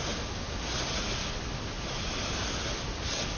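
Graphite pencil scratching across drawing paper in about four shading strokes. A short, louder rush comes just before the end.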